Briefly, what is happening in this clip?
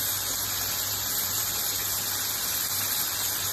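Beef liver, onion and ginger sizzling in hot oil in a wok.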